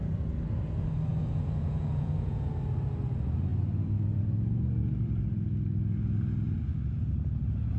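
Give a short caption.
Quad bike (ATV) engines running, the engine note rising and falling as the throttle is opened and eased off.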